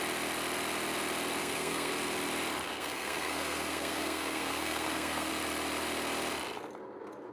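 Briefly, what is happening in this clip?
Sewing machine running at a steady high speed while stitching free-motion embroidery in a hoop.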